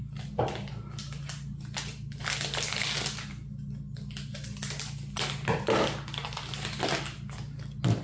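Cardboard trading-card packaging being opened and handled: crinkling and rustling with scattered clicks. There are two busier stretches, about two and a half to three and a half seconds in and again around six seconds, with the sharpest click near six seconds.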